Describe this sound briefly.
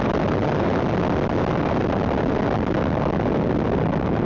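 Steady wind noise buffeting a handlebar-mounted camera's microphone at road speed, mixed with the running note of a Suzuki GSX 750 F Katana's inline four-cylinder engine, with no clear changes in revs.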